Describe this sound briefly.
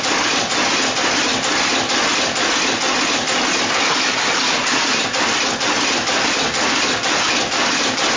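Monotype composition caster running steadily, a fast, even mechanical clatter of its moving parts as it casts type.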